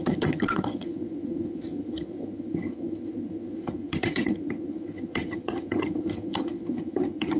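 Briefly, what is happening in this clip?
Wire whisk clicking against a glass bowl while beating egg into a flour batter.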